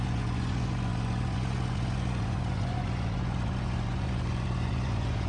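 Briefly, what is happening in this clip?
A diesel tractor engine runs steadily and loudly.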